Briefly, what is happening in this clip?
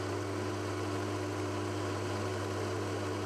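Milling machine spindle running with a steady low hum.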